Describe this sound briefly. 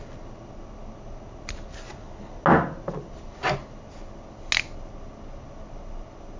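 Plastic protective film crackling and rustling in loud bursts as it is peeled off a laser cutter's lid.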